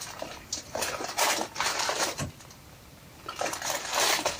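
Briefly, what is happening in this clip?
Paper seed packets and sheets being handled and sorted: quiet rustling and crinkling in several stretches, with small taps and clicks.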